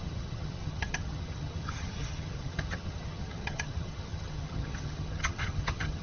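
Computer keyboard keys and mouse buttons clicking: a handful of scattered presses, several in quick pairs, over a low steady hum.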